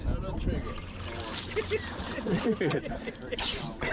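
Laughter and talk over the wash of the sea against the boat, with a short splash near the end as a hooked triggerfish is reeled up and breaks the surface.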